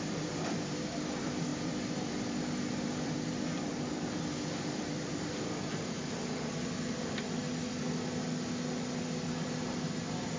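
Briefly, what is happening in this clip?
Steady machine hum from running electrical equipment, a low drone with several held tones under a haze of noise.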